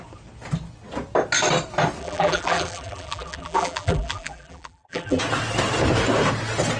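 Scattered knocks and clatter of dishes and utensils being handled at a galley sink and counter. After a short break it changes to a steady low hum.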